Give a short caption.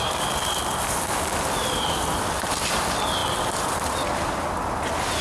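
Sausage patties sizzling on a wire grill over campfire coals.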